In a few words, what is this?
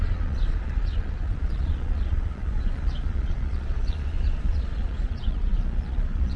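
traffic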